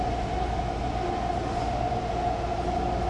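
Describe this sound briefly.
Taichung MRT Green Line metro train running between stations, heard from inside the passenger car: a steady low rumble with a constant mid-pitched whine over it.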